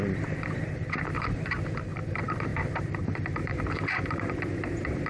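Fire truck rolling along the road: a steady low engine and road rumble, with a scattering of sharp, irregular clicks and rattles through the middle.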